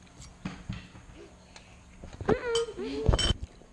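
Eating utensils clicking and clinking against a ceramic bowl, a few light separate clicks, then a short wordless vocal sound about two and a half seconds in and a couple of louder knocks near the end.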